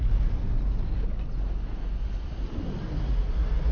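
Film soundtrack: a loud, dense rumbling roar of a vast horde of monsters stampeding. It cuts off suddenly at the end.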